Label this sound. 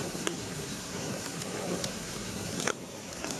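thunderstorm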